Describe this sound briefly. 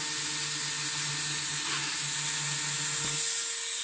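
Cheap handheld drill spinning a plastic rod against a plastic button for spin welding.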